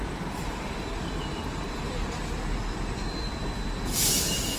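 Steady low vehicle rumble, with a short burst of hiss about four seconds in.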